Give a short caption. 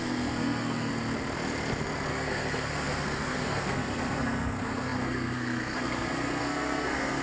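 Motorcycle engine running under way with wind noise, its pitch rising and falling as the rider changes speed.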